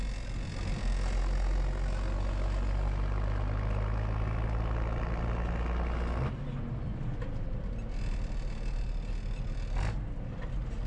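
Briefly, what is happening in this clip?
MB Trac 1600 tractor's diesel engine, heard from inside the cab with the roof hatch open, running steadily under load.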